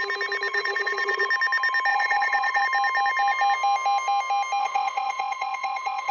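Several weather alert radios sounding their alarms at once for a Severe Thunderstorm Warning: a steady warning tone under rapid pulsing beeps. A lower beep pattern stops about one and a half seconds in and a higher one takes over, and a falling sweep comes near the end.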